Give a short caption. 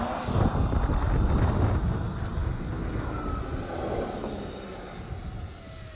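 Sur-Ron electric dirt bike's motor whining, rising in pitch as it accelerates.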